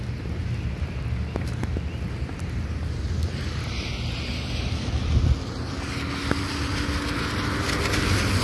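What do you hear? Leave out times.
Rain falling, with a vehicle passing on the wet road.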